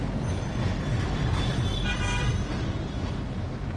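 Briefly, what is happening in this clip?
Bangladesh Railway intercity express train passing close by.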